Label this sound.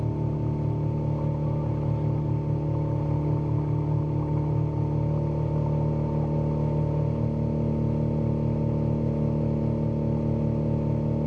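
outboard motor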